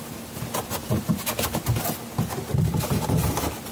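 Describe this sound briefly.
A cork sheet being handled and pressed by hand onto a van's wall: scattered soft thumps, rubbing and rustling of the sheet.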